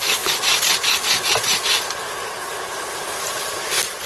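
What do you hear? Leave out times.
Bow drill in use.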